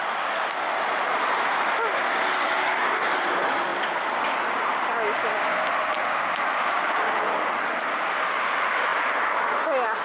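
Road traffic noise: a vehicle passing that swells about two and a half seconds in and fades, over a steady traffic hum.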